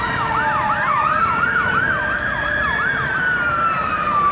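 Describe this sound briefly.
Two fire engine sirens.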